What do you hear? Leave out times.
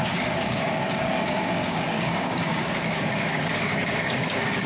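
Silver foil lamination machine running steadily, its motor and rollers turning as the laminated foil winds onto the take-up roll.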